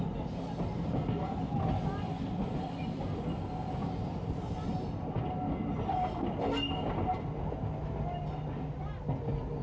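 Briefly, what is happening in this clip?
Heritage railway carriage running along the track, heard from inside.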